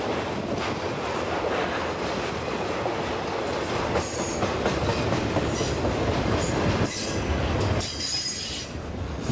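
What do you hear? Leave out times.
Intermodal freight cars rolling past close by, with a steady rumble and clickety-clack of wheels over the rail joints.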